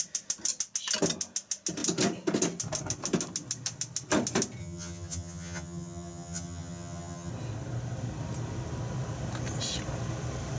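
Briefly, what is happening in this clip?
Gas hob burner being lit.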